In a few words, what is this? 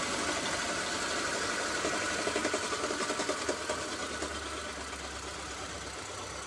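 car engine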